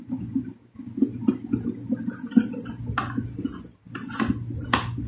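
Plastic toilet cistern being handled and turned over while flush parts are fitted: irregular light clicks and taps of hard plastic, with a louder knock near the end.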